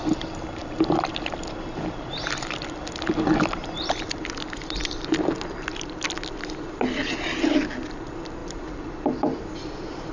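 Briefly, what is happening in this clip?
Ingredients being added to a cast-iron Dutch oven: liquid pouring in, with several sharp knocks against the pot over a steady low hum.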